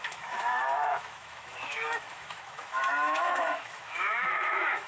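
Cows mooing: three long, loud moos and a shorter, fainter one in between.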